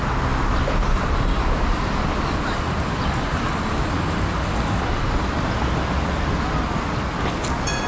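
Tram in motion: a steady rumble of wheels on rails and running gear. A short, high-pitched tone sounds briefly near the end.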